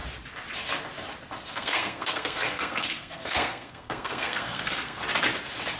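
A paper feedback card being handled, with irregular rustling and crinkling that is loudest about two and three and a half seconds in.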